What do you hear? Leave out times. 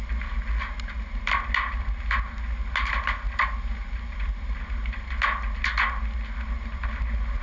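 Off-road vehicle driving down a rough dirt track: a steady low rumble of engine and road noise, with irregular knocks and rattles as it jolts over bumps.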